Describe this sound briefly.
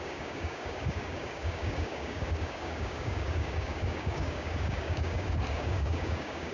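Shallow river water flowing and lapping, a steady rush heard close to the water surface, with a few brief splashes.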